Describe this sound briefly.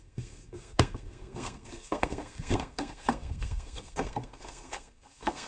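Paper being folded and creased by hand: irregular rustling, crinkling and rubbing, with small taps as the sheets are pressed against the table.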